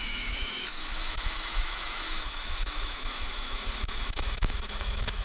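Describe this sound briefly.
Two cordless impact drivers, a Skil ID573901 and a Craftsman CMCF820, running at once, drilling 5/16 bits into a wooden beam.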